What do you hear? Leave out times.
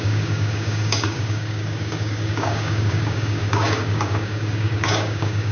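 A metal spoon stirring and scraping a thick tomato and raw-banana curry in a metal pot, with irregular clinks and scrapes of spoon on metal and the curry sizzling. A steady low hum runs underneath.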